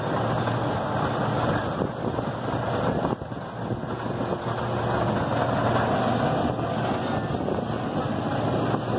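C.P. Huntington miniature train running along its track, a steady engine hum and running noise heard from an open passenger car, dipping briefly about three and a half seconds in.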